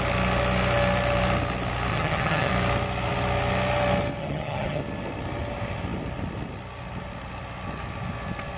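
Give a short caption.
David Brown 990 Selectamatic tractor's four-cylinder diesel engine running steadily under load while ploughing. It grows louder as the tractor comes close.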